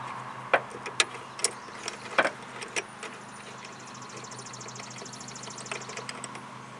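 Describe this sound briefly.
Scattered sharp metallic clicks and taps of a socket extension and tools on bolts in a car's engine bay.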